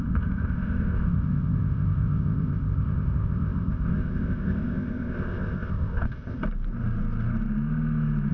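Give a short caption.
Motorcycle engine heard from on the bike while riding, its pitch rising and falling again and again with throttle and gear changes through the bends, over steady wind and road noise.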